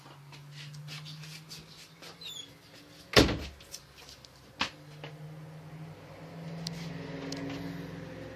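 Scattered knocks and clicks inside a small camper, with one loud bang about three and a half seconds in and a sharper knock at about five seconds, over a faint steady hum.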